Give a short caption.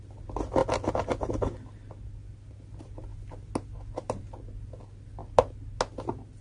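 Stitch picker snagging and pulling old stitches out of the welt of a leather shoe: faint, scattered small clicks and scratches.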